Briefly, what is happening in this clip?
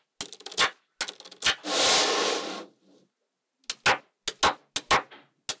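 Small neodymium magnetic balls clicking and snapping together as strips of balls are pressed onto a magnetic-ball structure, a rapid, irregular run of sharp clicks.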